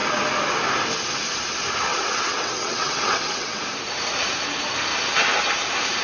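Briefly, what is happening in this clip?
Oxy-fuel cutting torch hissing steadily as its jet cuts through thick steel plate.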